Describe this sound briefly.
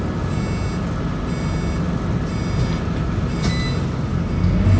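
Scania K94UB bus's 9-litre six-cylinder diesel idling with a steady low rumble, heard from inside the cabin.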